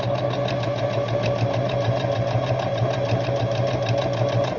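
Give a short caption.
Electric sewing machine running steadily as it stitches a seam in cloth.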